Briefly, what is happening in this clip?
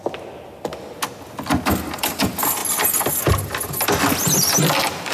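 A few footsteps.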